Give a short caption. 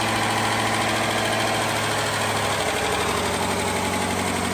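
A 2012 Dodge Durango's 5.7 L HEMI V8 idling steadily, first at the open engine bay and later at the tailpipe.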